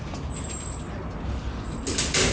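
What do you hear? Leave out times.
Steady low hum.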